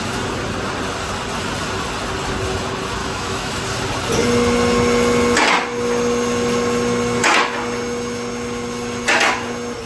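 Tuxedo two-post car lift's electric hydraulic power unit starts about four seconds in and runs with a steady hum as the lift rises, stopping near the end. Three sharp clicks come about two seconds apart while it runs: the lift's safety locks catching as the carriages climb.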